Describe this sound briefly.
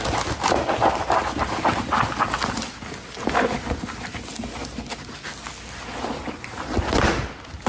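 Handling noise from a rolled, plastic-wrapped canvas and its paper backing being unrolled and lifted.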